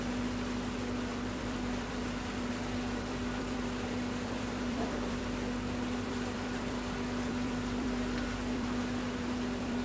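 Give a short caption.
Steady machinery hum of the river cruise ship Konstantin Fedin as it moves slowly past: one constant low-pitched drone over an even rushing noise.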